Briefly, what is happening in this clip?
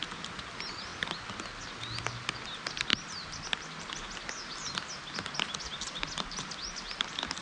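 Steady rain falling on trees and leaves, with frequent irregular sharp drip ticks and scattered high bird chirps.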